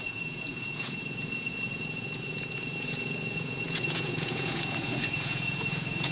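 Steady high-pitched drone of night insects, with faint clicks and rustles from about four seconds in as the monkeys shift on the stone.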